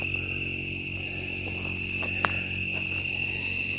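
Crickets calling in a steady, unbroken high trill, over a low steady hum, with a single click a little past halfway.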